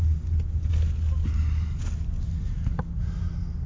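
Steady low rumble throughout, with faint scrapes on loose ballast stones and a single sharp click about three seconds in.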